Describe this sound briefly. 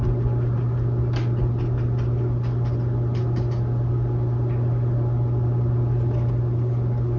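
Steady low hum, with a few faint soft taps of a dry mop brush dabbing paint onto a stretched canvas.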